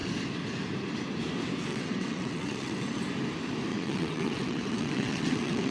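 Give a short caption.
Boxcars of a long freight train rolling steadily past, the even noise of steel wheels running over the rails.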